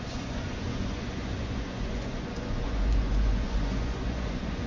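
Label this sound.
background noise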